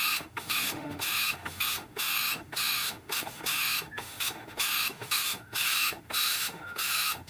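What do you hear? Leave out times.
Epson LX-300+ dot-matrix printer printing a page of text.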